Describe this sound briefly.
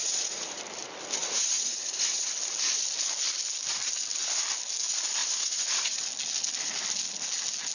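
Shingle beach pebbles crunching and rattling, a dense crackling clatter of many small stones shifting.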